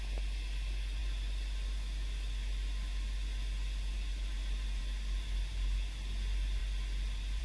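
GMC Acadia's V6 engine idling steadily at about 1000 rpm just after a restart, heard from inside the cabin.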